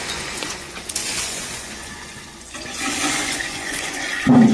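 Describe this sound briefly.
Water running from a barrel's tap into a square metal tin, a steady splashing stream as the tin fills. A few sharp knocks sound over it.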